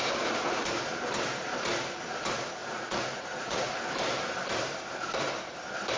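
Mechanical power hammer striking a red-hot steel blade in a steady rhythm of about two blows a second. It is forging out the sword's cutting edge.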